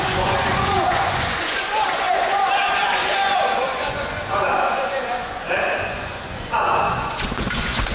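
Distant voices calling out in a large sports hall, with light footwork on the fencing piste and a few sharp clicks near the end.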